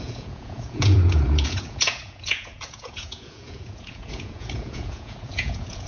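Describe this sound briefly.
Soapy, lathered hands rubbing, wringing and squishing together close to the microphone.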